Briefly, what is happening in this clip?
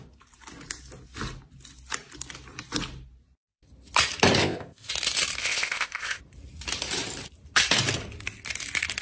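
Hands squeezing and kneading slime, a dense run of crackling, popping clicks.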